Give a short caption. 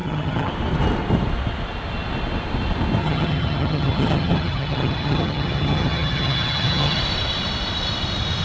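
Boeing 777 jet airliners landing: a high engine whine that drifts slowly down in pitch on approach.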